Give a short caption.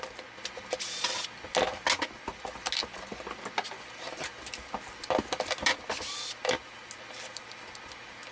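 Plastic and metal parts of a Brother WP-95 word processor's printer mechanism being handled and pulled apart. Irregular clicks, knocks and rattles sound throughout, with a few short scrapes.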